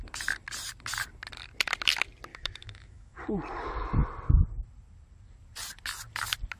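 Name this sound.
spray can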